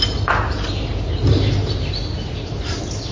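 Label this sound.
hand tools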